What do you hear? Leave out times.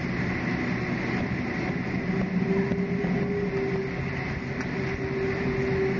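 Cabin noise inside a taxiing Boeing 767-300ER: the steady hum of its General Electric CF6-80C2B6 engines at low power, with a steady high whine.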